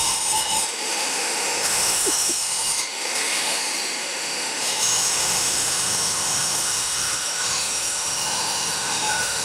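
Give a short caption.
Angle grinder cutting through concrete on top of a block wall: a continuous harsh grinding with a few short dips in level as the disc bites and eases.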